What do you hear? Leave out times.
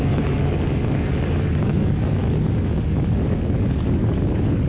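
Historic race car's engine running hard at racing speed, heard from the open cockpit as a steady, loud, low rumble mixed with heavy wind buffeting on the microphone.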